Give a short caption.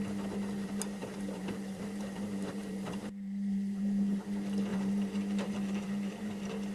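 Washing machine running.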